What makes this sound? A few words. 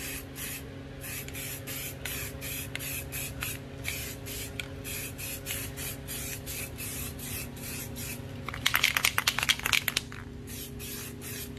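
spray can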